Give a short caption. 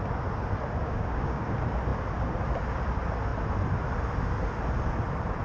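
Wind rushing over a helmet-mounted camera's microphone while cycling, with road traffic running alongside.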